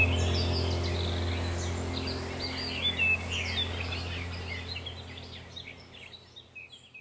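Birds chirping over a steady low hum, the whole fading out gradually.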